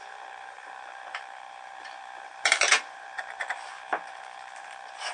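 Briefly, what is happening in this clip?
Pencil marking a line on a wooden board against a combination square.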